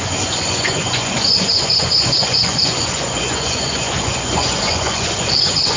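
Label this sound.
cricket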